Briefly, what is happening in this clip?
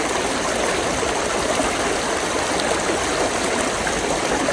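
Small stream babbling steadily, a continuous gurgling rush of running water, with a few brief louder splashes here and there.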